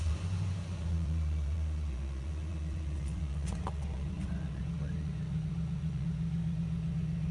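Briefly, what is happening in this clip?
Chevrolet pickup truck's engine remote-started with an auto starter.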